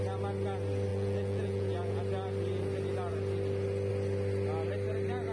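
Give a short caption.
Fire truck's diesel engine running steadily with an even hum while driving its pump to draw water from a canal through a suction hose. Voices in the background.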